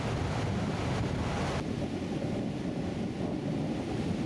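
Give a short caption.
Wind buffeting the microphone and surf washing in on a beach, with vehicle noise, in a series of abruptly cut clips whose loudness jumps at each cut.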